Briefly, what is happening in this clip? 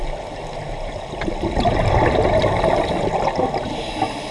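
Scuba regulator exhaust bubbles from the camera-holding diver's own breathing, heard underwater.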